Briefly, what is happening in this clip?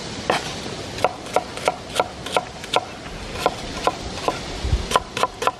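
Lamb meat and offal sizzling on a hot saj over a wood fire.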